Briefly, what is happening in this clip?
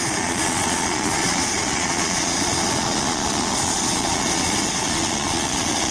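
Turbofan engines of a taxiing Bombardier business jet, a steady whine over a rushing roar.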